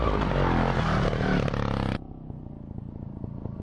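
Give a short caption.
Beta Rev3 270 trials bike's single-cylinder two-stroke engine blipping and revving in short bursts, the revs rising and falling again and again as the bike works over rocks. The loudness jumps abruptly a few times.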